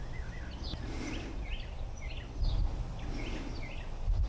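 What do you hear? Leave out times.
Small birds chirping outdoors in short, repeated high notes.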